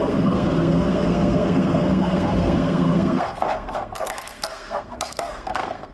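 Bambu Lab X1 Carbon 3D printer printing in its fastest Ludicrous speed mode, the motors whirring with shifting tones; it cuts off about three and a half seconds in, and a run of sharp clicks and crackles follows as the printed part is snapped off a flexed build plate.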